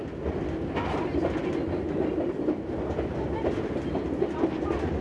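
A steady rumbling drone with a low rumble underneath and scattered faint clicks, fading in at the very start.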